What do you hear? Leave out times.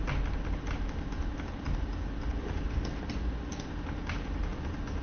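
Computer keyboard keys and mouse buttons clicking irregularly, many separate taps, over a steady low hum.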